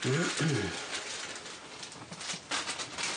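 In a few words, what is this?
plastic bag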